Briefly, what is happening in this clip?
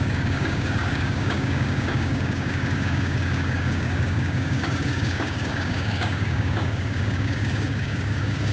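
A freight train's hopper wagons rolling past close by: a heavy steady rumble and rattle of steel wheels on rail, with clickety-clack over the rail joints.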